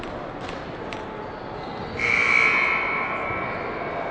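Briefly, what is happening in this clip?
Table tennis rally in a large gym hall: the celluloid ball clicking sharply off paddles and table, with a few short sneaker squeaks.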